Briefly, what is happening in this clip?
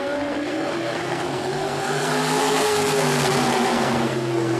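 IMCA 305 sprint cars racing, several small-block V8 engines running hard together.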